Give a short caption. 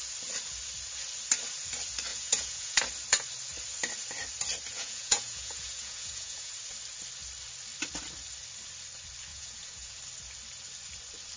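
Chicken pieces with garlic and onion sizzling steadily in hot oil in a non-stick wok.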